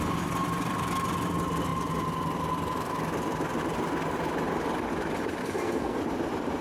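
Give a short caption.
Diesel-hauled trains passing close by.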